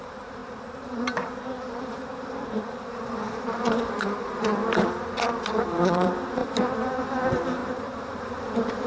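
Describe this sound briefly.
Honey bees buzzing around an open hive: a steady hum. Irregular sharp clicks and knocks of wooden hive parts being lifted and handled come over the hum, clustered in a few spells.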